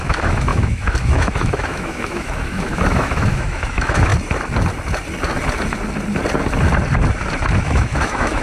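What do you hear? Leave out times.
Mountain bike riding down a trail: a continuous clatter of the frame, chain and tyres over rough ground, with many short knocks over a steady low rumble.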